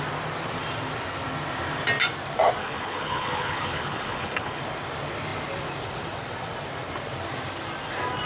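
Food sizzling steadily in a pan on the stove. Two sharp clinks of a metal spatula against cookware come about two seconds in.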